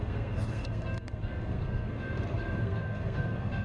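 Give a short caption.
Steady rumble of a double-stack freight train moving away past the crossing.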